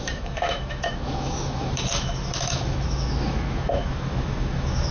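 Sharp metallic clicks and clinks of a hand tool on the small stainless screws of a motorbike wheel's ABS ring as they are tightened by hand, a scattering of short ticks with the loudest about two seconds in and a quick cluster just after.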